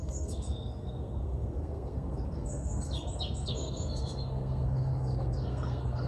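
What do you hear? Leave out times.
Woodland songbirds singing and calling, many short high chirps and trills from several birds, over a steady low rumble.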